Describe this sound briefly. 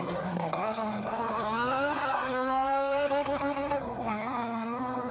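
Two turbocharged drag cars, a Peugeot 106 Turbo and a Honda Civic Turbo, accelerating hard down the strip. Their engines rev up through the gears.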